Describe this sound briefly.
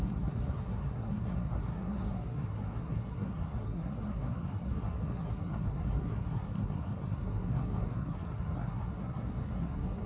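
Interior cabin noise of an E2 series Shinkansen car running along the line: a steady low rumble that stays even throughout.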